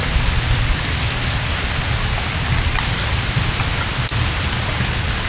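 A single sharp, high chip note, typical of a northern cardinal, about four seconds in and much louder than everything else. Under it runs a steady hiss with a faint low rumble and one soft tick.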